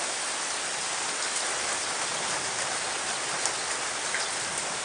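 Steady heavy rain hissing down during a thunderstorm, with scattered sharp ticks of drops striking nearby.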